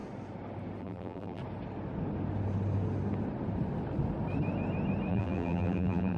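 Hydraulic mast pump of a solar mobile lighting tower running as the telescopic mast is raised: a low hum that starts about two seconds in and grows louder. Past the middle a fast high-pitched chirp joins it, repeating several times a second. Wind noise on the microphone throughout.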